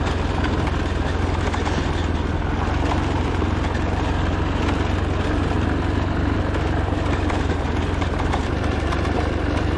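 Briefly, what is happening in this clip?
Fantic Caballero 500 Rally's single-cylinder four-stroke engine running steadily under way on a gravel track.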